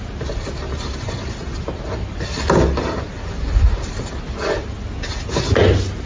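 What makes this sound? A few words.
cat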